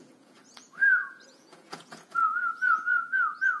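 A person whistles a short falling note, then a longer wavering, trilled whistle, while red-whiskered bulbul chicks being hand-fed give short, high cheeps, with a few light clicks.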